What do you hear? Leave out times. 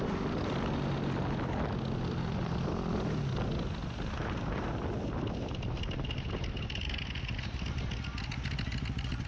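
Motorcycle engines running at road speed under heavy wind rush on the microphone. The engine note comes in repeated pulses.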